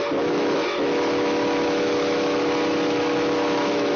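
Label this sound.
steam locomotive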